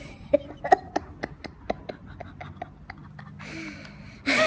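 A young girl's giggling and breathy laughter close to the microphone: a run of soft clicks with a few short voice sounds, then a breathy giggle and a brief loud laugh near the end.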